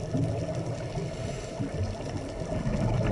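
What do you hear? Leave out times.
Underwater sound of a scuba diver breathing.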